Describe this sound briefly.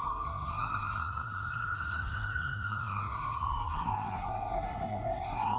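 A siren sounding a slow wail.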